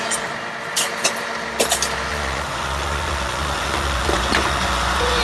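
A refuse truck's engine running steadily, with a few sharp clicks. About one and a half seconds in, a deep low rumble comes in and grows louder.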